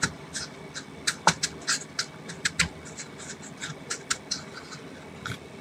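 Fingers dredging a chicken heart in dry breadcrumbs in a plastic container: faint, irregular crunching and scratching clicks that stop about a second before the end.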